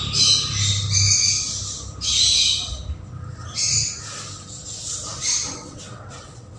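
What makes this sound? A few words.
food mixing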